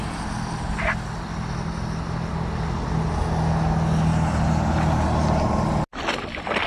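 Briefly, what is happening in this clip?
Low, steady engine hum of a motor vehicle, growing gradually louder.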